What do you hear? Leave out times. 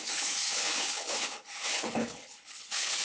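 Shiny foil gift wrap crinkling and rustling as it is pulled off a cardboard gift box.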